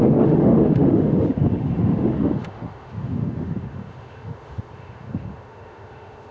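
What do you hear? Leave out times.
Amtrak Pacific Surfliner train at the station.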